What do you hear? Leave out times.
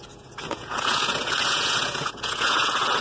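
Coarse 60-grit sandpaper rubbed by hand along the edges of a small walnut piece, rounding over the sharp corners: quick rasping back-and-forth strokes in runs.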